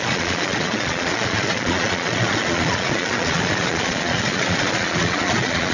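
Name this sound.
waterfall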